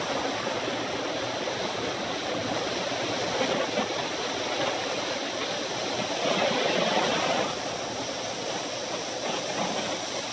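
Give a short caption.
Wind rushing over the microphone of a bicycle-mounted camera riding fast on asphalt, mixed with tyre noise.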